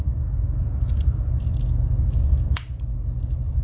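Metal file/saw of a Victorinox Swiss Army knife being folded shut: a few faint ticks of handling, then one sharp click as the tool snaps closed against its backspring, about three-quarters of the way through.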